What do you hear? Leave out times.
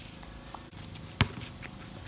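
A basketball dribbled on an asphalt driveway.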